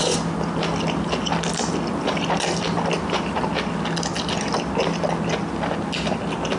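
Close-miked eating sounds: slurping and chewing spicy instant fire noodles, a run of small, irregular wet clicks and smacks, over a faint steady hum.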